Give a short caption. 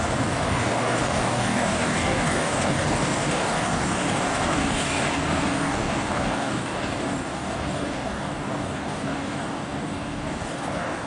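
Diesel engine of a Nissan Diesel heavy truck running as it pulls a loaded pipe trailer away and drives off.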